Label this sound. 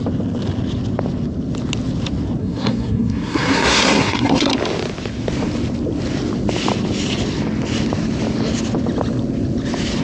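wind and handling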